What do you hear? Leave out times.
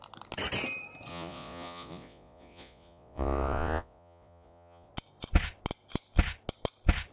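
Clicks and plastic clatter of a toy train set being handled, with short bursts of noise.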